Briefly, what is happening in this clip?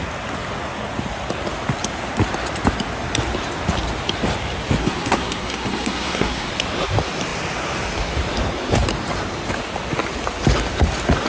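Footsteps on a dirt and rocky mountain path.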